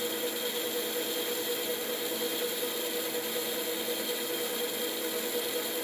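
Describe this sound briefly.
Metal lathe running while a boring bar takes a light 0.1 mm finishing cut through a bearing bore: a steady machine whine with several constant tones.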